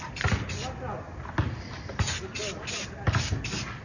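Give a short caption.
Aerosol spray-paint can hissing in many short bursts of varying length as paint is dabbed on in accents.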